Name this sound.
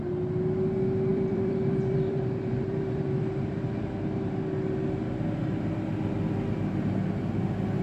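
wheel loader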